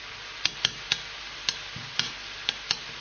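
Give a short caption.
Chanterelles and onions sizzling in butter in a hot pan, with a steady hiss.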